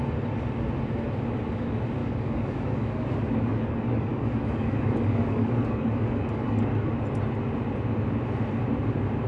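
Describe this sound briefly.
Running noise of a JR E231-800 series motor car, recorded directly above the traction motors while the train runs between stations in a subway tunnel.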